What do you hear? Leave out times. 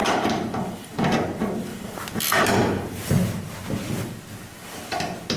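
Ratcheting box-end wrench clicking in runs of short strokes as it turns the screw of a hinge pin puller press, forcing a stiff door hinge pin out.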